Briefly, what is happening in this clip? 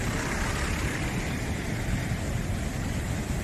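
Steady, unbroken rushing noise of heavy monsoon rain and running water.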